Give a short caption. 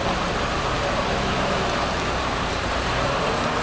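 Hidromek HMK 640 wheel loader driving, its diesel engine running steadily with a faint whine that rises and falls in pitch, over a steady hiss of noise.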